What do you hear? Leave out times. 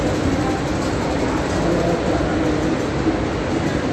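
Steady background noise with faint, indistinct voices of several people talking in a crowded room, no one speaking clearly.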